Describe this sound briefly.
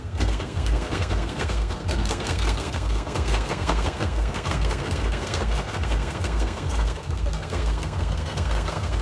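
Seed-starting soil poured from a plastic bag over seeds in a plastic crate: the bag crinkles and the soil trickles and rustles steadily.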